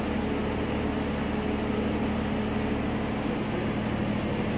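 Steady hum of a fan or air-conditioning unit running, with one brief high chirp near the end.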